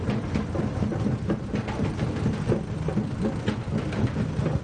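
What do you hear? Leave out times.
Vintage tractor engines running as the tractors drive slowly past, with a rapid, even exhaust beat.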